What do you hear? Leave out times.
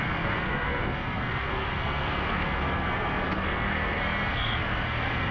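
Steady rush of wind and road noise from a moving motorcycle on a wet road, with the engine running underneath.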